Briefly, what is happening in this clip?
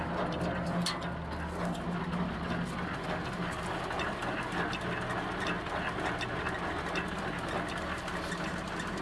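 Wood chipper running and chopping branches fed into its chute, a dense rapid clatter over a steady machine drone.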